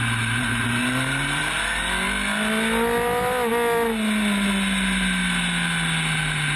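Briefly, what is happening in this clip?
Sport motorcycle's engine heard from onboard while lapping a circuit: the revs fall off into corners and climb again on the throttle several times.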